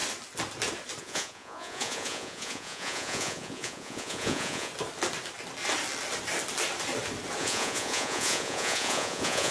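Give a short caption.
Latex modelling balloons squeaking and rubbing against each other as they are twisted and bent into a large balloon sculpture. The squeaks and crackles run almost without a break.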